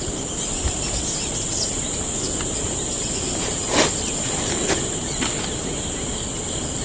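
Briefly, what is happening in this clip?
A steady, high-pitched insect drone, with a few short faint clicks scattered through it.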